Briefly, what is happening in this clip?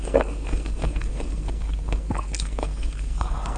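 Close-miked biting and chewing of ripe mango flesh.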